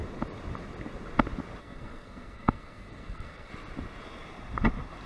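Wind buffeting the microphone over breaking surf, with a few sharp knocks spread through it.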